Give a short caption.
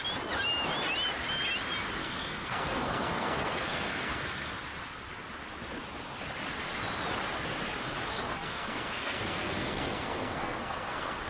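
Ocean surf.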